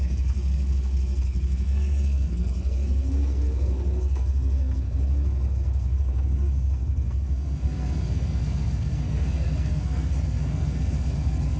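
Truck engines running at idle, with one revving up and rising in pitch a few seconds in.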